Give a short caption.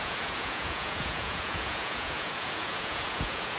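Heavy rain pouring steadily onto trees and leafy shrubs, a dense even hiss. A few brief low thuds break through now and then.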